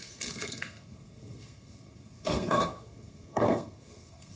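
Light scrapes and clicks as sliced chillies are pushed off a wooden chopping board into an enamel bowl, then three short knocks in the second half as the bowl and board are set down on the table.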